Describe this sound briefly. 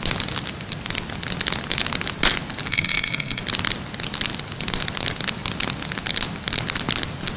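Wood log fire crackling: a soft hiss of burning wood with frequent irregular snaps and pops.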